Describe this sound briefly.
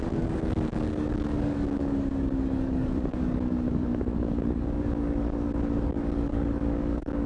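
Kawasaki Z250 parallel-twin engine running at cruising revs on the open road. Its pitch sags and climbs gently.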